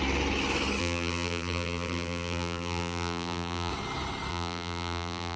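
Turbocharged Mahindra 575 tractor's four-cylinder diesel engine running steadily under load while pulling a cultivator through the soil, growing a little fainter as the tractor moves off.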